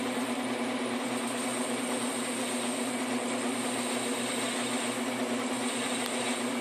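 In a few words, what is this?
lathe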